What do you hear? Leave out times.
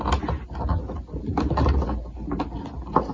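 Screwdriver turned by hand on a screw in a Hoover WindTunnel vacuum's housing: faint, irregular small clicks and scraping.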